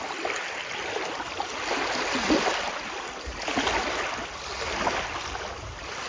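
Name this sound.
waves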